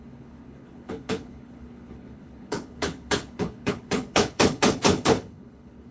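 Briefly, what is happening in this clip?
A hammer tapping small tacks into wood: two taps.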